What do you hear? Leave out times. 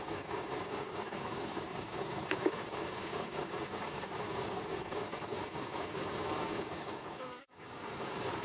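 Wild insects, such as crickets, singing in a steady high-pitched chorus made of rapid pulses.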